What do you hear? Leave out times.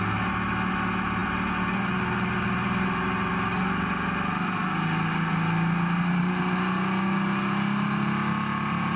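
Light Pro pulling tractor's engine running steadily, heard from the driver's seat.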